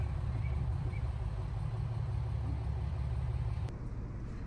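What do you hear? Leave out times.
Steady low rumble of a train standing at a snowy station platform.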